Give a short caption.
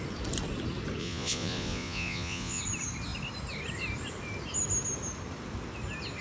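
Birds chirping and singing in short high phrases over a steady low hiss of light rain and water.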